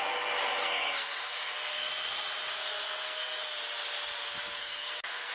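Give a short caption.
Hand-held angle grinders running against wood, one with a carving wheel hollowing a log and one with a sanding disc smoothing a carving: a steady high motor whine over the grinding noise.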